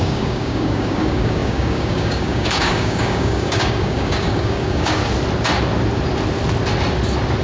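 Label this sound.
rumble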